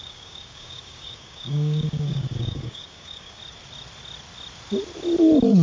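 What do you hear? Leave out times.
Male lion roaring in the distance.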